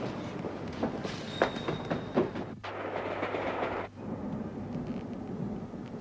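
Train running along the rails, its wheels clacking over the track in an uneven rhythm. The rushing noise turns suddenly brighter for a second or so around the middle, then settles to a softer steady rumble.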